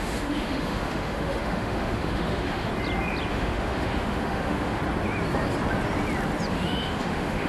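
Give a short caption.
Outdoor ambience: a steady background hiss with scattered short bird chirps.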